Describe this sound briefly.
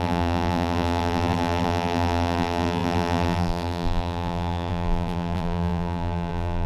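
Straight-piped Caterpillar 3406E straight-six diesel truck engine pulling hard under a heavy load, with a turbo whine over the exhaust note.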